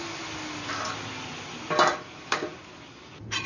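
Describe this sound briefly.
Handheld angle grinder with a cut-off disc cutting and grinding thin-walled steel box bar, a loud continuous screech.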